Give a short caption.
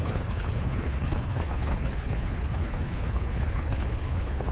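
Wind rushing over a handlebar-mounted camera's microphone as a road bike rolls at speed.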